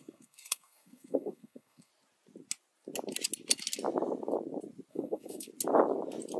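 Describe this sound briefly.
Climbing gear clinking at a climber's harness as he moves up the rock.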